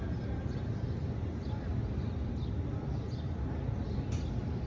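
Open-air courtyard ambience: a steady low rumble with faint voices of a crowd and small birds chirping briefly now and then.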